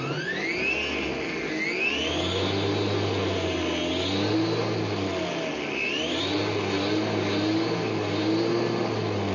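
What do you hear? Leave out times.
Spark-ignition petrol engine revved again and again, each rev rising quickly in pitch and sinking back more slowly toward idle.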